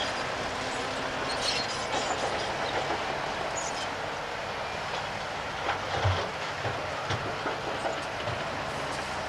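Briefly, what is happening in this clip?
Diesel engines of heavy earthmoving machines running steadily, with rattling and clatter over them.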